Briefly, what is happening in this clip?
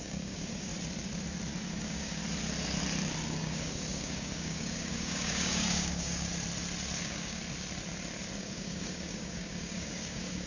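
Quarter midget race car's small engine running at speed around a paved oval, swelling louder several times.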